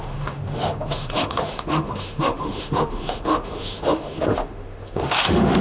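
Large scissors cutting through paper pattern sheet: faint, irregular snipping and paper crackling, with one louder crackle about four seconds in.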